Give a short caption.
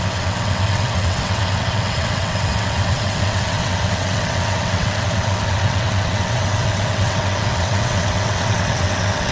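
Seppi M. WBS flail mulcher and the tractor engine driving it, running steadily with an even, unbroken drone.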